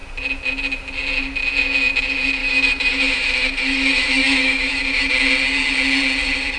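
Solo violin playing very softly: one held note with a breathy, hissing bow sound above it that swells and then stops about six and a half seconds in. This is one of the contemporary playing techniques the étude is written around.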